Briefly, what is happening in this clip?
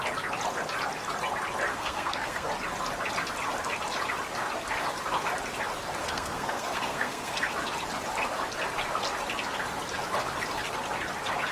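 Steady rain falling, with many small drop impacts heard close by.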